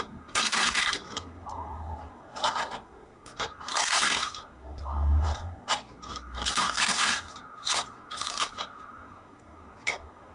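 Crisp deep-fried semolina puri being crushed by hand into pieces, cracking and crunching in a string of irregular bursts.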